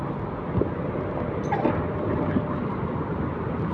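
Steady engine and road noise of a moving motor scooter, with no distinct pitch or revving.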